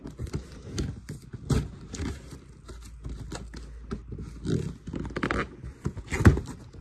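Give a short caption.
Plastic shrink wrap on a cardboard Pokémon Elite Trainer Box crinkling and crackling under the fingers as the box is handled and turned around, with scattered sharper clicks.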